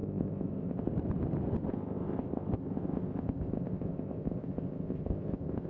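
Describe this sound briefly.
Steady, loud wind rush buffeting the microphone of the onboard camera on an FPV model plane in flight.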